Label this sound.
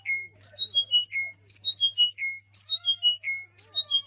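songbird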